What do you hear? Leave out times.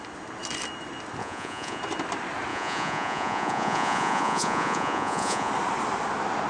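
A car driving past.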